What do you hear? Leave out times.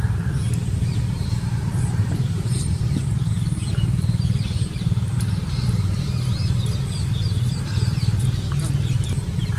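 Steady low background rumble with faint, scattered high chirps over it.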